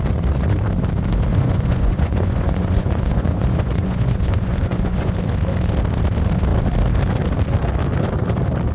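Motorboat underway at speed: the engine's steady low drone mixed with water rushing along the hull and wind buffeting the microphone.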